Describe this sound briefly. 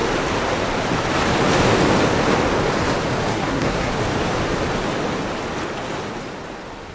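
Ocean surf washing in.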